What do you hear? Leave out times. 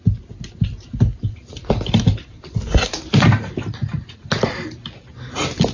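A kitten pouncing and landing on a laminate floor while chasing a toy: irregular thuds and scuffles of paws, in short clusters.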